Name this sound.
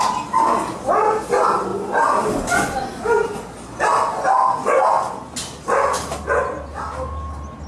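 dog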